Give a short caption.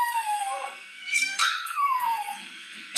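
Pomeranian puppy howling.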